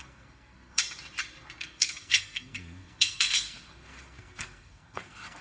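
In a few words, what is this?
metal brackets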